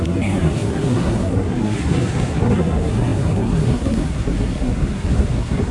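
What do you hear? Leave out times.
Wind buffeting the camcorder microphone: a steady low rumble with no distinct events.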